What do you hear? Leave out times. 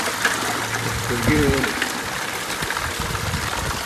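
Water gushing steadily from a pump-fed pipe onto gravel in a homemade five-gallon-bucket highbanker.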